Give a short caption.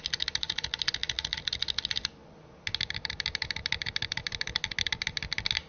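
KK Light Wave V2 linear keyswitches on a small macropad, typed in quick runs of clacking keystrokes.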